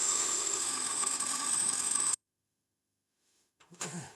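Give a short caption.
Pillar drill running at steady speed, its cutter machining the dog faces of a steel motorcycle gearbox gear to back-cut them; a loud, steady sound with fixed high tones.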